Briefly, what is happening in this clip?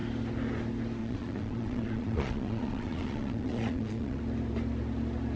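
A steady low mechanical hum with several steady tones, with a few faint clicks.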